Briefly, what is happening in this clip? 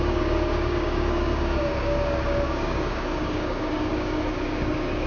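Steady running rumble of a slow-moving train heard from inside the carriage.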